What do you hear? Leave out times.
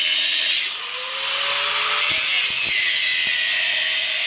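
Corded Makita angle grinder with a cutting disc slicing into steel upper control arms, notching them so hydraulic cylinders can pass through. The motor whine drops in pitch as the disc bites under load and climbs back when the cut is eased off, with a few brief lifts of the disc.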